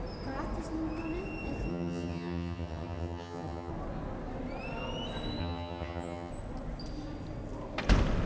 St. Gallen (CH), main station, hall
recorded june 16, 2008. - project: "hasenbrot - a private sound diary"